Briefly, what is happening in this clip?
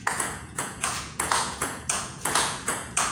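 Table tennis ball clicking off the paddles and the table in a rally.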